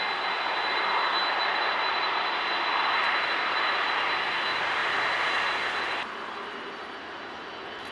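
Airbus A330-300's Rolls-Royce Trent 700 turbofans running loud on the runway for take-off: a dense jet rush with a steady high whine over it. About six seconds in the sound drops suddenly and the whine cuts out.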